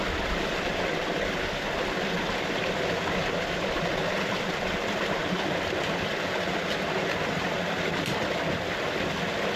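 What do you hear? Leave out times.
Small cascade of water spilling from under a boulder into a pool, a steady splashing rush.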